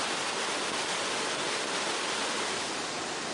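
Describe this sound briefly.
Rain-swollen mountain stream and cascades rushing over boulders: a steady roar of white water.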